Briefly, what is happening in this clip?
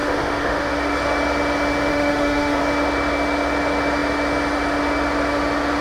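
Multi-spindle CNC oval mortising machine running steadily as it cuts female oval mortises into wooden chair parts. Its spindle motors give a constant hum with a thin high whine over a noisy haze.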